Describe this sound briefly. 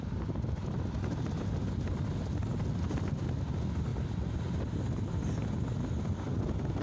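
Wind buffeting the microphone at the open side window of a car driving at highway speed, over steady road noise.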